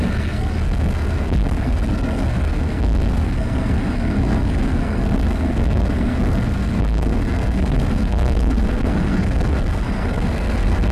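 Tram running along the track, heard from inside the cab: a loud, steady rumble with a faint whine from the drive.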